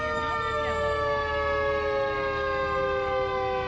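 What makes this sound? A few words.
siren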